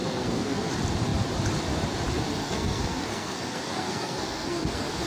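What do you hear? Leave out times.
Sea surf washing steadily along the shore, with wind on the microphone.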